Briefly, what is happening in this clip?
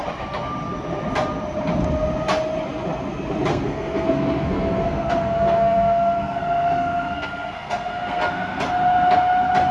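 Tokyo Metro 05 series electric train accelerating away from a station, heard from inside the car. The traction motors' whine rises steadily in pitch over a low running rumble, and the wheels click over rail joints.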